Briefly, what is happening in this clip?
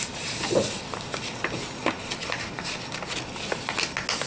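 A sheet of lined notebook paper being folded by hand: rustling and sliding, with many short, sharp crackles as creases are pressed in and run flat with the fingers.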